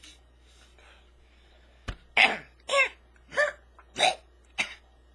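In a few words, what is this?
cough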